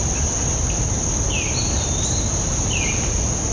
Owl Creek Trail, Queeny Park, St. Louis, Missouri, USA - Under the Pawpaw
Evening recording in a pawpaw patch adjacent to the Owl Creek Trail
Missouri, United States